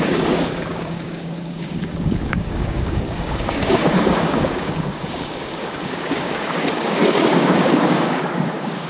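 Small waves washing against the boulders of a rock harbour wall, swelling and falling back about three times, with wind buffeting the microphone. A single sharp click sounds right at the start.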